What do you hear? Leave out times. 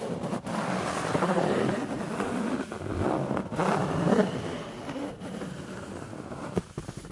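Objects being handled: continuous scratching and rubbing.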